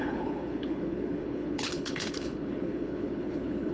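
Bent stiff wire probed through a small hole in drywall to feel for blocking in the wall cavity, giving a short metallic clinking rattle about two seconds in, over a steady background hum.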